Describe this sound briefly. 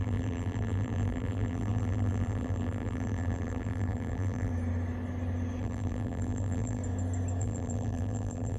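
Forest ambience.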